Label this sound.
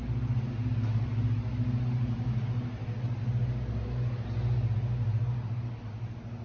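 motor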